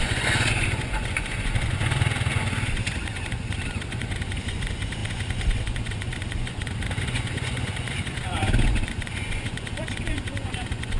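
ATV engines idling steadily, a low, even rumble.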